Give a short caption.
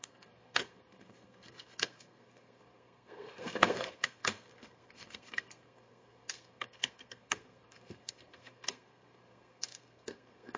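Irregular clicks, taps and light rattles of an HP Stream 13 laptop's plastic case and metal-shielded parts being handled and pried during disassembly.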